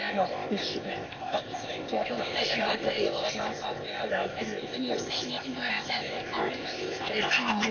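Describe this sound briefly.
Spectators talking indistinctly beside a lacrosse field.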